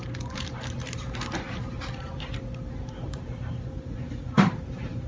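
Hands pressing chopped onions and peppers onto raw ribs in a metal baking pan: soft wet clicks and crackles, with one louder thump about four seconds in, over a steady low hum.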